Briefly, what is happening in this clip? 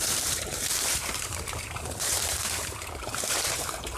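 Dry reeds and tall grass rustling and crackling as someone pushes through them along the bank.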